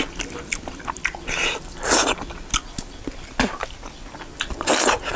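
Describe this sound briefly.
Close-up mouth sounds of a person eating boiled fish head and rice: quick chewing and lip-smacking clicks throughout.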